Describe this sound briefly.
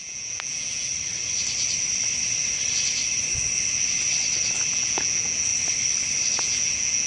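Crickets and other night insects chirring steadily in a dense chorus, with a few sharp clicks.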